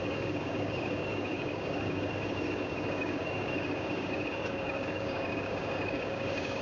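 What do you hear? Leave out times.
Class 20 diesel locomotive's English Electric eight-cylinder turbocharged engine running steadily, with a constant high turbocharger whine over its low rumble.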